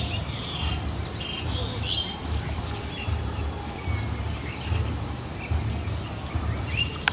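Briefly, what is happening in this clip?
Rural pond-side ambience.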